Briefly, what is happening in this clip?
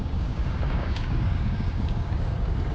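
Wind rushing over the microphone of a camera on a moving road bike, a steady low rumble.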